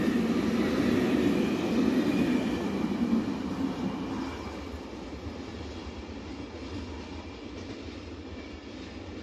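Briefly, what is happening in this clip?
Freight train of empty container flat wagons rolling past at speed: a steady loud rumble of wheels on rail.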